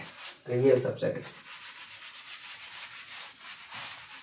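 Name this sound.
blackboard wiping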